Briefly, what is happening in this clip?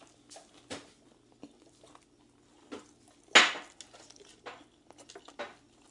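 Close-up eating sounds: chewing crispy fried naem and sticky rice, with scattered crunchy clicks and crackles.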